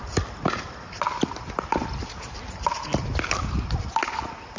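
Pickleball paddles striking a plastic pickleball in a fast rally: a series of about six sharp pops, each with a short ringing tail, coming every half second to a second, with softer clicks between them.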